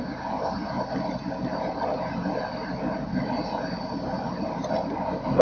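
Propane burner under a moonshine still running steadily, a low even rush of noise with no breaks.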